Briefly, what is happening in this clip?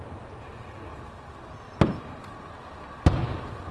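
Aerial fireworks shells bursting.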